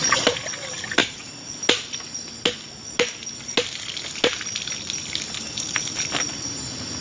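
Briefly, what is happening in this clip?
Water poured from a plastic jerrycan into a metal cooking pot.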